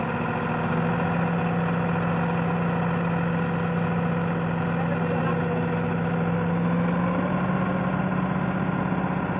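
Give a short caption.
A Sonalika tractor's diesel engine runs steadily while its trailer is hydraulically tipped.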